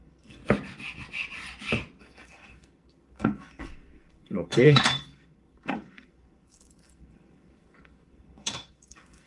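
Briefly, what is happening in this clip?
Kitchen knife cutting portions from a skin-on steelhead trout fillet on a wooden cutting board.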